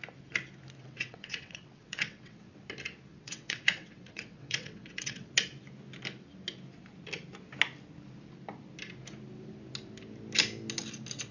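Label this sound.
hand tools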